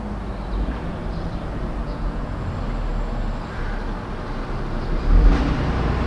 Leliūnai, Lithuania, traffic
just heavy traffic...